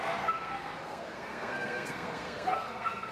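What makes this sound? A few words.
dog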